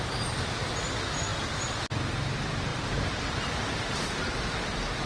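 Flood-swollen river rushing steadily, a dense even roar of fast muddy water, with a brief break about one and a half seconds in.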